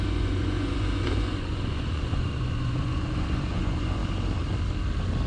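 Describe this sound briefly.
BMW 1200 cc boxer twin motorcycle engine running under way, heard from on the bike.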